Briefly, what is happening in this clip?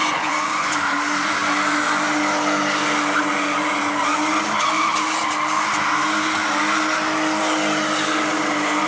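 A car drifting: its engine held at steady high revs while the tyres screech without a break.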